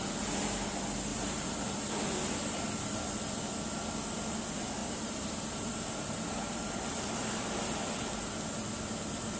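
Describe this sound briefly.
Screw air compressor running steadily: a constant hum under a strong, high hiss.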